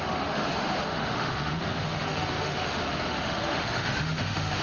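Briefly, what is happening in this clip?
Scania R620 truck's V8 diesel running through a straight-pipe exhaust as the truck drives past and pulls away, its deep note rising and falling as it revs through the gears.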